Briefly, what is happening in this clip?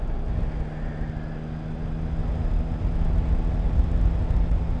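Yamaha Tracer 9 GT's three-cylinder engine accelerating hard out of a hairpin.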